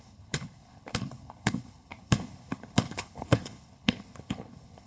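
Basketball being dribbled on pavement, about two bounces a second, each a sharp thud, stopping a little after four seconds in. Fainter taps and clicks come in between.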